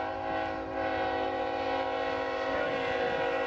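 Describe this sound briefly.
CSX diesel freight locomotive sounding its air horn in two long blasts.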